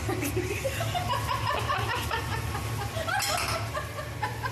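A woman laughing in short, rapidly repeated bursts.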